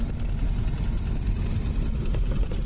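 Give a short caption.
Engine and road noise of a moving passenger vehicle heard from inside its cabin.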